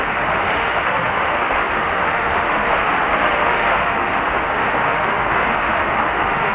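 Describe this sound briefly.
A large audience applauding in one long, steady round of clapping, heard on an old film soundtrack with dull, cut-off highs.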